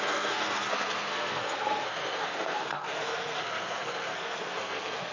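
Onion and capsicum frying in hot oil in a metal wok: a steady sizzle that slowly fades. There is one sharp click about two and a half seconds in.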